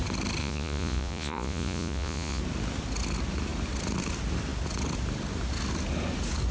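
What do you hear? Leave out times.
Long-haired calico cat purring faintly and steadily while being scratched under the chin.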